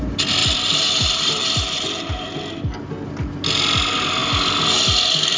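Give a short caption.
Gouge cutting into the inside of a small spalted beech bowl spinning on a Union Graduate wood lathe: a loud, continuous rasping hiss of wood being cut.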